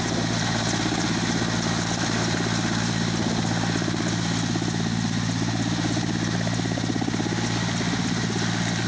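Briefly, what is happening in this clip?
Ambulance helicopter's rotors and engines running steadily, a continuous low hum and thrum, as it comes down and sits on the ground.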